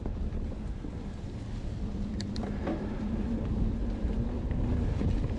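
Hardtail mountain bike rolling over a dirt singletrack: steady rumble of the tyres on the trail and air rushing over the camera microphone, with a couple of sharp clicks from the bike about two seconds in.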